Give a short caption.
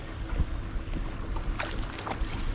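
Wind buffeting the microphone in a gusty low rumble, with small waves lapping at a bass boat's hull and a faint steady hum.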